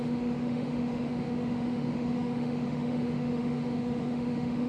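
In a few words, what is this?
mattock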